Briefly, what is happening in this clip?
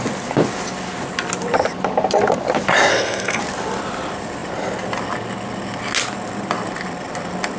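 A circuit board and pliers being handled.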